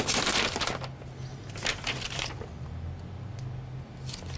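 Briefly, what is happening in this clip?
Sheets of paper and cardboard packaging rustling and crinkling as they are handled. The rustling comes in irregular bursts.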